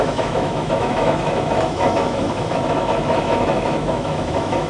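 Steady rumbling noise of a thunderstorm over a city, with faint scattered ticks and no distinct thunderclap.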